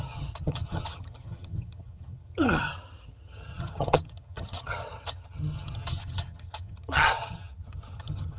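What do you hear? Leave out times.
Loose rock rubble shifting and clattering underfoot as someone clambers over it in a tunnel, with many small clicks and knocks of stone on stone.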